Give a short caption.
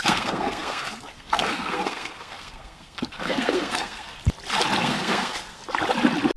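Water splashing and trickling in repeated bursts as a wooden paddle strokes the water beside a small boat.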